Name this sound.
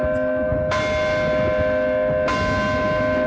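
church bell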